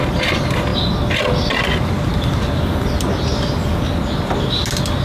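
A few light knocks and clicks as a clear plastic drain container is set under the gear hub and a ratchet with a 12 mm socket is fitted onto the transmission drain bolt of a Yamaha Vino 125 scooter, with a quick cluster of clicks near the end, over a steady low hum.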